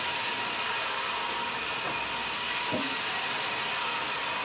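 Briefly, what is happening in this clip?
Sawmill band saw running and cutting through logs: a steady hiss of blade and sawdust over a constant machine whine, with occasional short knocks as logs are shifted on the table.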